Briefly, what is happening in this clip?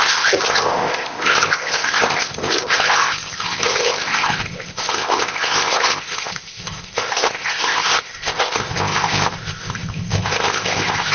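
Wet, crumbly sand-cement chunks broken apart by hand into a basin of muddy water: a gritty crunching and crumbling, full of small clicks, with water trickling and splashing as grains and lumps drop in.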